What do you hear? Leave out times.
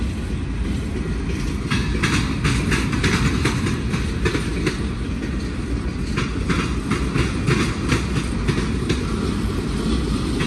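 Freight train of boxcars, centerbeam flatcars and tank cars rolling past close by: a steady heavy rumble of the cars.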